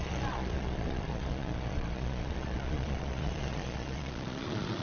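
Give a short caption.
Heavy machinery engine running steadily, a continuous low engine noise.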